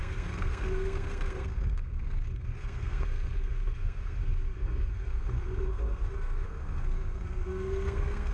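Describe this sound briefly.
In-car sound of a car driven hard through an autocross course: the engine revs up and down between gear changes under a loud hiss of wind and tyres.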